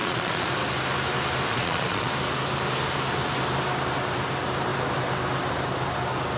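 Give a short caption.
Multirotor camera drone's motors and propellers humming steadily.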